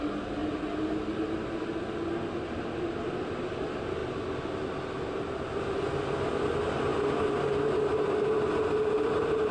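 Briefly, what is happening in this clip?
Santiago Metro NS-2004 train pulling away and accelerating.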